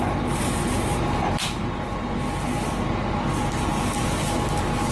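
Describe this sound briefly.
Steady mechanical hum with a few fixed tones in it, over which a hobby knife now and then scratches and clicks as it is drawn along a straight edge through a laminated model-aircraft wing to cut out the aileron.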